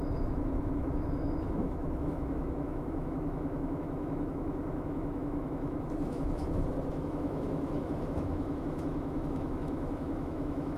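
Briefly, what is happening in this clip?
KiHa 110 series diesel-hydraulic railcar heard from inside: the diesel engine's steady drone with wheel-and-rail running noise.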